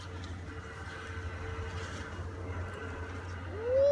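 Steady low outdoor rumble, then near the end a person's rising "woo" cheer as the skier goes off the jump.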